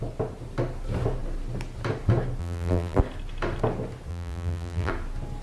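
Hands kneading crumbly flour-and-egg dough in a large porcelain bowl, pressing and squeezing it in irregular soft strokes and scrapes against the bowl. A single sharp knock about three seconds in is the loudest sound.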